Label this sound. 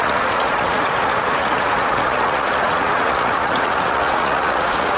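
creek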